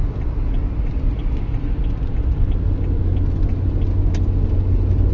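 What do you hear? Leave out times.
Steady running noise of a car heard from inside the cabin while driving on a wet highway: a low rumble of engine and tyres that holds steady throughout.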